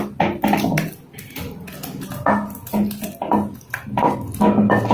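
Wooden spatula scraping and knocking against a kadai and a steel bowl as thick carrot halwa is scooped out and dropped in: a run of irregular scrapes, soft thuds and taps, with a few sharper knocks in the second half.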